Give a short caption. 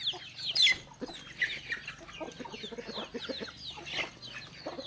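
Chickens clucking and calling without a break.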